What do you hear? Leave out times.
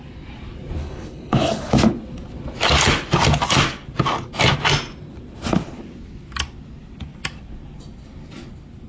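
Shotgun being handled by hand.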